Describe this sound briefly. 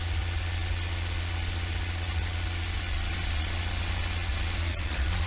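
Nissan Pulsar N13's four-cylinder engine idling steadily just after start-up, its exhaust now running quieter with the leaking joint replaced by a new extension piece.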